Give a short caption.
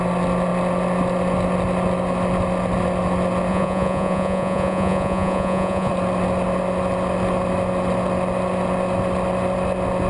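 Vehicle engine running steadily at highway cruising speed, mixed with wind and road rumble, heard from the moving vehicle carrying the camera.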